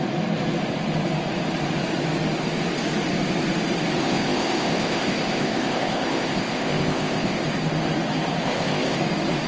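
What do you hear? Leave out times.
Steady rushing airflow around a sailplane's cockpit in gliding flight: an even hiss with no engine tone.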